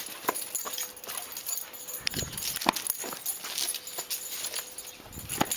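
A large dog, a Rhodesian ridgeback and American bulldog mix, runs about with her paws striking dirt and concrete in a string of irregular knocks and thuds.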